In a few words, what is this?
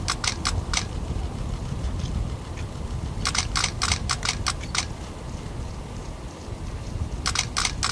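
camera shutter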